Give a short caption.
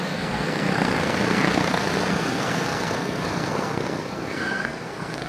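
A pack of Honda-engined quarter midget race cars lapping a small oval, their small single-cylinder four-stroke engines blending into one buzzing drone.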